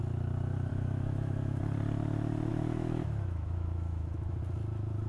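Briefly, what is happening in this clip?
Yamaha Scorpio's single-cylinder four-stroke engine under acceleration through a short aftermarket Creampie silencer.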